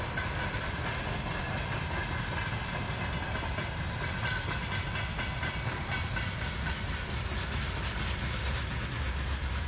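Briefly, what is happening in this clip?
A train passing on the rail line.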